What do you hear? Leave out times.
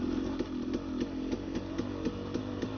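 Dirt bike engine running under load on a rough trail, its pitch rising and falling as the throttle is worked, with frequent sharp knocks and clatter from the bike.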